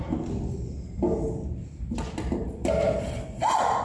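A few short, quiet voice sounds with pauses between them, the loudest near the end.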